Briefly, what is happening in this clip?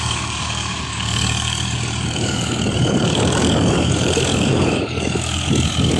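Swaraj tractor's diesel engine running as it pulls a trolley through a soft, muddy paddy field.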